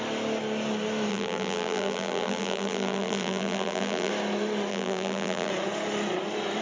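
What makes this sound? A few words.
truck engine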